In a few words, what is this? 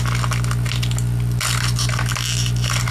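foil wrapper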